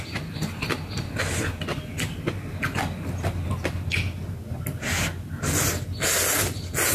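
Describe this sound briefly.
Ramen noodles slurped and chewed close to the microphone: several noisy slurps.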